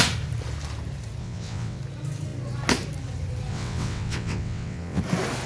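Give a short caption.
Cardboard box being handled and shifted on a wooden table: scuffing of cardboard under hands, with a few sharp knocks, over a steady low hum.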